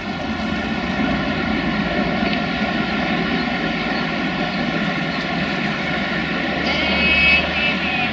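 Steady mechanical running of an approaching train, a drone with several held tones. A brief high-pitched tone comes near the end.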